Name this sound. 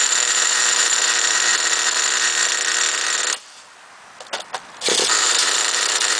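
engine starter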